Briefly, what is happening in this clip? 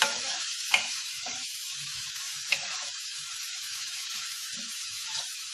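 Sliced onions, green bell pepper and tomatoes sizzling steadily in a non-stick frying pan while a wooden spatula stirs them, with sharp knocks of the spatula against the pan now and then.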